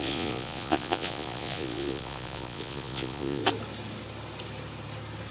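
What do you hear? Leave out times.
Soft, low, wavering bird calls, a few short ones spread out.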